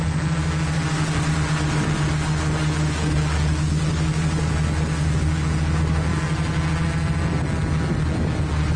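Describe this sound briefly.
FPV quadcopter's motors and propellers humming steadily in a hover, heard up close from the drone's own camera.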